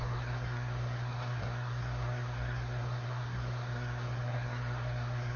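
Steady low hum with an even background hiss, unchanging throughout: electrical or fan background noise of the recording, with no real machining sound.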